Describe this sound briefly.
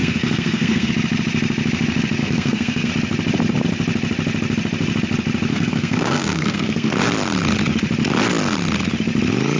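2007 KTM Superduke 990's V-twin engine running through Fuel stainless oval mini end cans with baffles in and a de-cat Y-piece.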